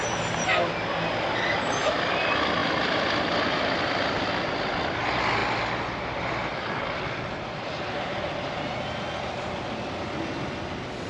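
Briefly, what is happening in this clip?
Heavy trucks passing on a highway: a tanker semi-truck and dump trucks driving by with cars, a steady rush of engine and tyre noise.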